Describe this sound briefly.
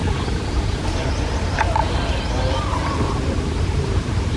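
Short, scattered animal calls with a clucking quality over a steady low outdoor rumble, with a few sharp clicks.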